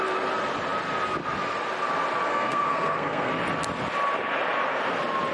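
Airbus A340-500 airliner's four Rolls-Royce Trent 500 turbofan engines on landing approach: a steady jet roar with a thin whine that slowly falls in pitch.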